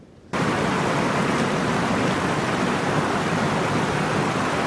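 Steady rush of a fast mountain creek, starting abruptly about half a second in.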